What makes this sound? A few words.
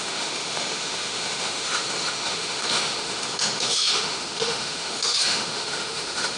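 stirring in wok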